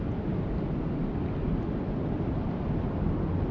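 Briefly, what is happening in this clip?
Steady rain falling on a lake's surface: an even hiss over a low rumble, with a faint high tick now and then.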